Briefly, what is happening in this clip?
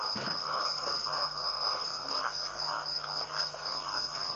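Night insect chorus: a steady, high cricket trill with a lower, rapidly pulsing chorus beneath it, over a faint steady low hum.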